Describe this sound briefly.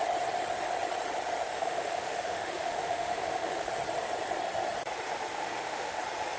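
Horizontal band sawmill running, its band blade cutting lengthwise through a large mahogany log: a steady whine over a hiss. The loudness steps up or down a few times.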